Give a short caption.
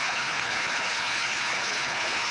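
Diesel-electric freight locomotives running steadily as the train rolls slowly by at low speed.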